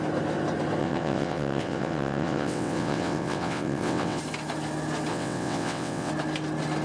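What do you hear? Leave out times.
Converted Agrifac ZA-215 beet harvester running steadily, its engine drone under the busy clicking and clattering of a Ferrari Futura Twin 12-row automatic transplanter feeding seedlings into the soil.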